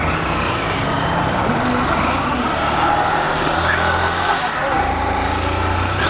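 Honda CG 160 Titan motorcycle's single-cylinder four-stroke engine running steadily, from the rider's seat, as the bike pulls away and rides along a street, with a steady rush of wind and road noise.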